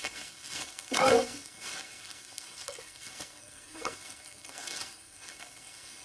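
Footsteps rustling through undergrowth, then an armful of cut wooden poles dropped onto the forest floor with a loud, brief clatter about a second in, and a single lighter knock of wood on wood near five seconds as the poles are laid out.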